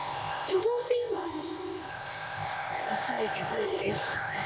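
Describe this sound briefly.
Handheld electric hair dryer blowing steadily on its cool, low setting, with a steady motor whine, used to dry a wet puppy's fur.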